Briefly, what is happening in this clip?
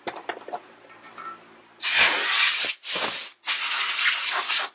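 A screwdriver tip scraping heavy carbon build-up off the variable-vane ring area of a 6.0L diesel turbocharger, metal rasping in long runs of quick back-and-forth strokes.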